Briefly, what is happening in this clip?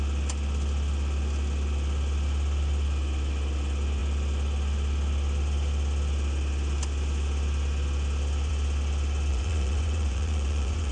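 A vehicle engine idling with a steady low hum, with a few faint clicks over it.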